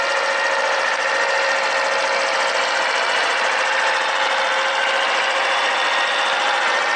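Honda Super Cub 50 Pro's small air-cooled single-cylinder four-stroke engine idling steadily with a fast, even, sewing-machine-like patter.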